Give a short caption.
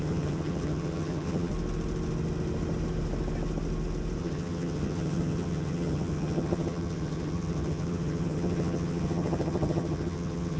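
Helicopter in flight heard from inside the cabin: a steady drone of engine and rotors with a constant low hum that does not change.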